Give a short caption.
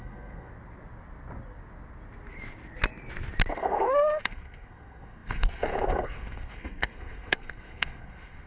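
Domestic cat meowing close to its collar camera's microphone.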